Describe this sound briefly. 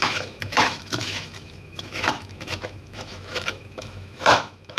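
Metal spoon stirring a moist rice, chopped tomato and onion filling in a ceramic bowl, with irregular clinks and short scrapes of spoon against bowl.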